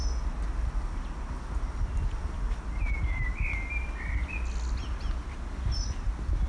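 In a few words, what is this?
songbird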